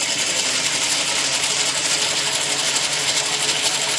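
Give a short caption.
NSR Red Winch Atom, a 12-volt electric side-by-side winch, running at speed with its motor and gearing whining steadily as the drum turns the rope.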